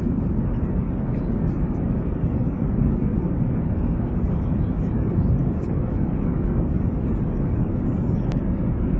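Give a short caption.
Steady airliner cabin noise inside an Airbus A350: a constant low rumble of engines and airflow. A few faint clicks sound over it at scattered moments.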